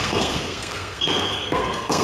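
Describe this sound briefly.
Badminton rally.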